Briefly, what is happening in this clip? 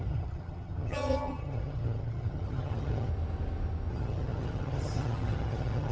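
Locomotive-hauled passenger train rumbling steadily across a steel girder bridge.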